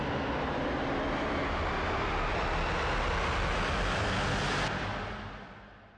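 Loud rushing rumble that builds and holds, then fades away over the last second.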